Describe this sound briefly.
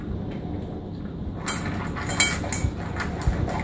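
A dog and a cat eating together from one metal bowl.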